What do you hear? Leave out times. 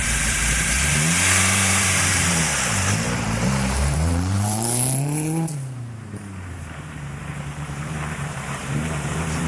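A rally Lada's four-cylinder engine idles steadily.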